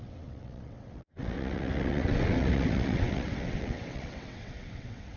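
Sea surf breaking on a sandy beach with wind blowing across the microphone. After a brief silent gap about one and a half seconds in, the rush swells loudly, then eases off toward the end.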